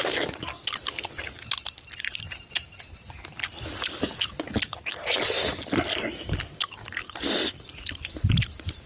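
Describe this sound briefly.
Close-up eating sounds: a person chewing and biting into mouthfuls of fried fish head and rice, with irregular crunches and clicks and a few louder bursts.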